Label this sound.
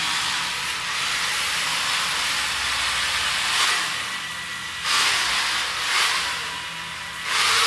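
gear motor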